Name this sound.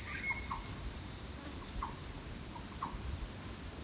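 insects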